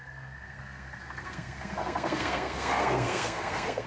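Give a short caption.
Train approaching and passing over a level crossing.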